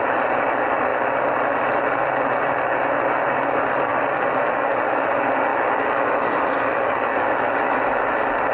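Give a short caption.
Steady static hiss from a shortwave receiver's speaker, tuned to 27.385 MHz CB channel 38 lower sideband, with the skip signal faded out into band noise.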